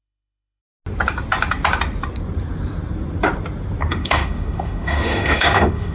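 Snode AD80 adjustable dumbbell's handle being twisted in its cradle to change the weight. Starting about half a second in, the selector mechanism and plates give a series of irregular sharp clicks and clatters.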